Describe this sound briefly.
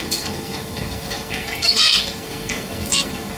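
Zebra finches calling.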